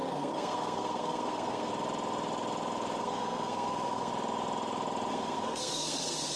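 A belt-driven 5 hp air compressor with a three-phase motor, soft-started by a variable frequency drive. It comes up to full speed smoothly, then runs with a steady, even note. About five and a half seconds in, a high hiss joins it.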